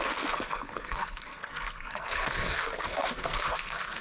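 Water splashing at a surface lure as a giant snakehead strikes it: a loud splash at the start, then shorter splashes and sloshing about two and three seconds in.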